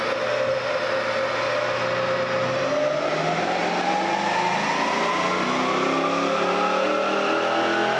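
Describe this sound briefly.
Holden VF Commodore SS-V Redline's 6-litre V8, fitted with a mild cat-back exhaust, on a chassis dyno power run.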